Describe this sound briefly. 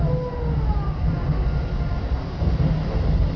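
Inside an electric commuter train pulling away from a station: a steady low rumble of wheels and running gear, with a faint rising whine from the traction motors as it picks up speed.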